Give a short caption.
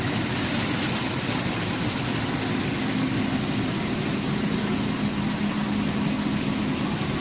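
Steady din of paper-pulp processing machinery running, a constant rushing noise with a low hum from motors.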